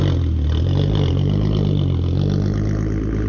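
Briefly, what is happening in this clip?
Volkswagen Mk4 GTI VR6 engine idling.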